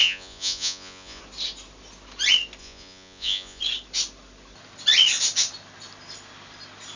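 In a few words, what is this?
animal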